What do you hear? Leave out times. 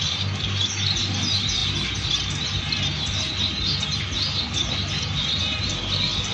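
Many caged finches, zebra finches among them, chirping together in a dense, unbroken chorus of short high calls, over a low steady hum.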